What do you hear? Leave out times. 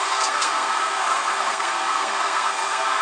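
Gas welding torch flame hissing steadily, with a few faint ticks.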